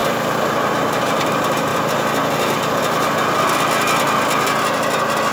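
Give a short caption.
Drovosek DS-80BD7 garden branch chipper's 7 hp petrol engine running steadily under load while branches are fed in and chopped by its blades.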